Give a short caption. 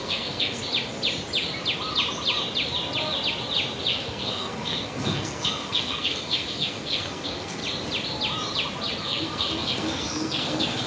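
Insects chirping in a rapid, even, high-pitched pulsing that carries on steadily.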